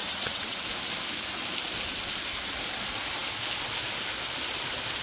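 Small waterfall pouring off a rock ledge and splashing onto wet rocks: a steady hiss of falling water.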